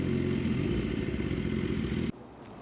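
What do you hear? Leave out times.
BMW S1000RR inline-four sportbike with a full Akrapovič exhaust, heard from on board, being ridden hard.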